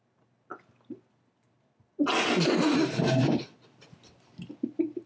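A person's loud, rough vocal outburst about two seconds in, lasting about a second and a half, followed by faint sputtering sounds near the end.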